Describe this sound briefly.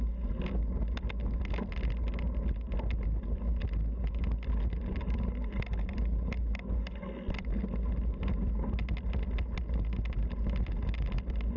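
Mountain bike ridden fast down a dirt singletrack: heavy wind buffeting on the microphone and tyre rumble, with frequent knocks and rattles as the bike goes over bumps and roots.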